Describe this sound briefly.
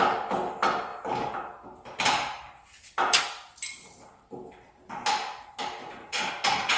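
Metal suspension hardware (bolts, caster shims and a cross shaft) clinking, scraping and rattling irregularly as it is handled and fitted by hand.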